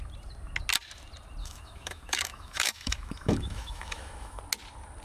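Adler Arms HT108T 12-gauge pump shotgun's action: a handful of sharp metallic clicks and clacks from the pump being worked and the hammer dropping, with no shot going off. These are the misfires from light primer strikes that the gun keeps giving.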